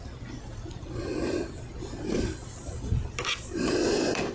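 Soft breathing close to the microphone, with a few sharp clicks; the loudest click comes near the end.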